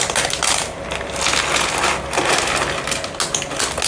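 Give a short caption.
A thin plastic bag of small Daiso Puzzle Block pieces crinkling as it is torn open and handled.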